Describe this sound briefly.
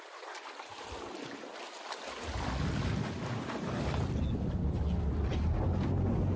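Wind buffeting the microphone over rushing water from a boat under way on open sea.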